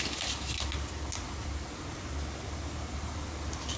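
Light clicks and plastic rustles of small packaging handled on a table, a plastic sauce bottle and a plastic condiment packet. A quick cluster of clicks comes at the start, a few single clicks follow over the next second, and a couple more come near the end, over a faint low hum.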